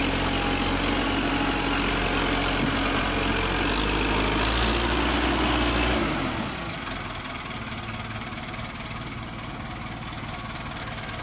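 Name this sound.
backhoe engine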